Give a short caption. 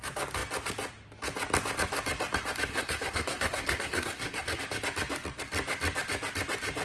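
80-grit sandpaper on a small wooden block scrubbed rapidly back and forth over the wood of a pinball playfield, cleaning burrs out of drilled ramp recesses.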